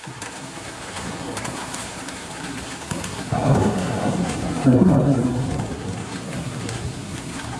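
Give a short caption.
Rolling thunder over steady rain.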